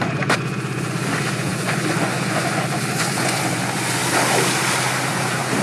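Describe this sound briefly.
A wakeboard cutting across the water, its spray hissing over the steady hum of a motor, with a few sharp knocks.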